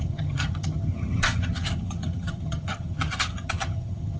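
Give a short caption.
Plastic 3x3 Rubik's Cube layers being turned quickly by hand: a fast, irregular stream of clicks and clacks.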